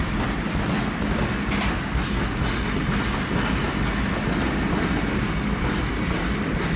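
Steady rumbling clatter of running production machinery: a belt-driven rotating drum and a spiral roller conveyor carrying steel balls, with a sharper metallic clank about one and a half seconds in and another near the end.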